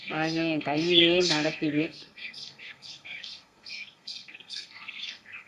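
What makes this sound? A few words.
lovebird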